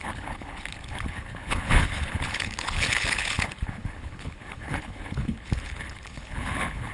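Gusty wind buffeting the camera's microphone in a snowstorm: an uneven rumble and rustle that swells for a second or two about two seconds in.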